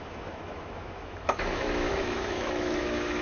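A click, then an espresso machine starts up about one and a half seconds in and runs with a steady hum, its pump working at the start of the descaling (Clean) cycle.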